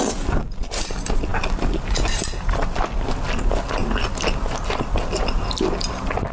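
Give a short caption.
Close-miked eating.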